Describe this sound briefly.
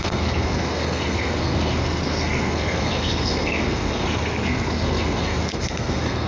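Outdoor garden ambience: a steady low hiss with many quick, high chirps of small birds throughout, and a few sharp clicks.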